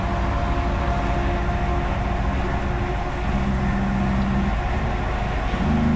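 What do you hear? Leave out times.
Kenworth K200 cabover's Cummins diesel engine heard from inside the cab while driving, a steady drone whose pitch steps up and down several times, over road noise.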